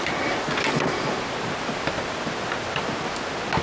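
Lego plastic bricks and a minifigure clicking and tapping as they are handled and set into place: a few scattered sharp clicks, the loudest near the end.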